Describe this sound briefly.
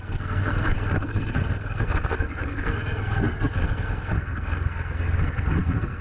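Honda SP125 motorcycle's single-cylinder engine running steadily while being ridden, its low hum under a steady rush of wind and road noise.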